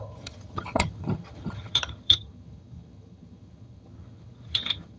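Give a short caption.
Sharp metallic knocks on the gear shaft assembly of a vintage Fein power tapper as it is driven out through its housing.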